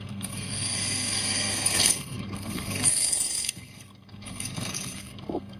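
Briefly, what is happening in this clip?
Bench drill press motor running while its twist bit cuts a hole through the steel tang of an old cleaver.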